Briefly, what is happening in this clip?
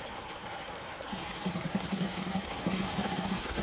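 Sewing machine stitching a seam through upholstery fabric and zipper tape.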